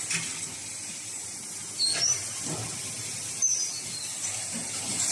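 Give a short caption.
Automatic toilet paper rewinding machine running with a steady mechanical noise.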